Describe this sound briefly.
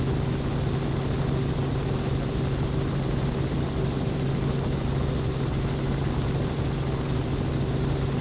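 Robinson R44 helicopter in cruise flight, heard from inside the cabin: a steady drone of rotor and piston engine with a constant low hum, unchanging throughout.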